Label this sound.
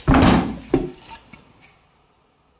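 angle grinder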